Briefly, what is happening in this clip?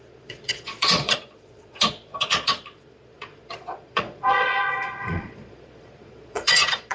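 Hand tools and bolts clinking and knocking against metal in a series of irregular sharp taps.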